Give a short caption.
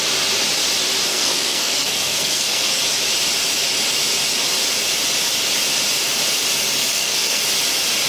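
Steam hissing steadily from standing steam locomotives, a constant hiss with no chuffing.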